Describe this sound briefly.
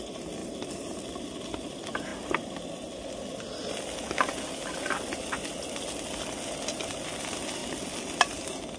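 Meat frying in hot oil in a pan, a steady sizzle with scattered pops and spits.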